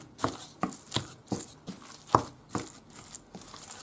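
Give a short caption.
Wooden spoon stirring minced beef and breadcrumbs in a glass bowl.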